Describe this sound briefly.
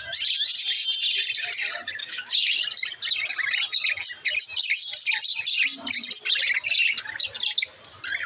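A flock of budgerigars chattering, a dense, continuous mass of high chirps and warbles.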